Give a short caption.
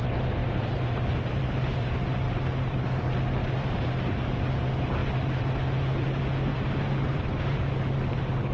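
Motorcycle engine running steadily at cruising speed, a constant low drone with the rush of wind and road noise over it.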